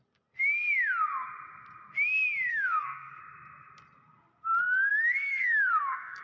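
Common hill myna whistling: four loud whistled calls, each sliding up and then down in pitch, the last one breaking into a quick warble near the end.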